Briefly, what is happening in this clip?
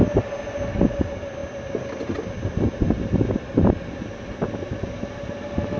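Electric tourist train running, heard from on board.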